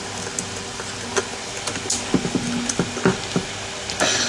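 Scattered light clicks and taps of a screwdriver and small metal parts on the bandsaw's switch housing as the ground wire is screwed down under the factory screw, the sharpest two about two and three seconds in.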